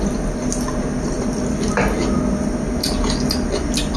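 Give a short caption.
Fingers mixing biryani rice and gravy on a ceramic plate, with scattered sharp clicks against the plate, a few of them loud.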